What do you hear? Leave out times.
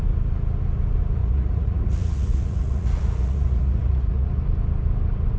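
Steady low rumble of a heavy vehicle's engine.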